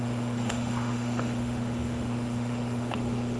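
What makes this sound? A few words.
kinetic sculpture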